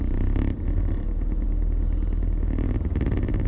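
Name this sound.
car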